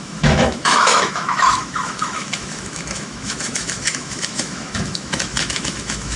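Clear slime being squished and stretched by hand, making sticky pops and squelches, loudest in a short burst about half a second in, then quieter scattered crackles.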